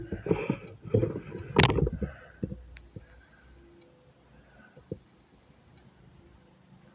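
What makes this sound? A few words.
cricket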